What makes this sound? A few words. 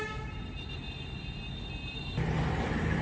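truck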